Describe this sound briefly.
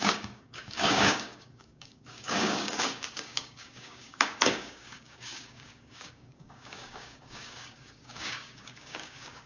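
Packing tape ripped off a cardboard box in several short pulls, with cardboard rustling and scraping between them as the box is opened.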